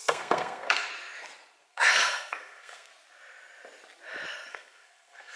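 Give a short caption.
A person's breathing and sniffs close to the microphone, in short irregular breaths, with a few sharp knocks from handling of the camera.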